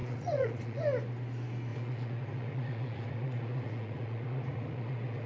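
White boxer dog whining: four short, high whimpers that fall in pitch in the first second or so, over a steady low hum.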